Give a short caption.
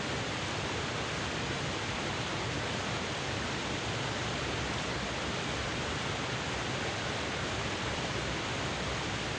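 Water pouring over a weir in full flood: a loud, steady, unbroken rush of falling water.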